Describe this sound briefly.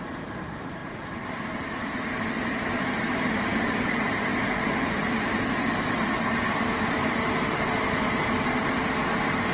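KS-FLL65 blown-film extrusion line running: a steady mechanical hum and rush from the extruder drive and air-ring blower.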